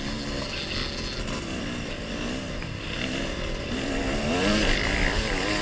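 Dirt bike engines revving hard in a hare scramble, the rider's own bike and others close by, the revs rising and falling with the throttle and climbing higher and louder in the second half. Heard from a helmet-mounted camera.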